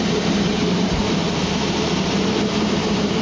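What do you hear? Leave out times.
A steady machine drone: an even whooshing hiss over a low hum that does not change.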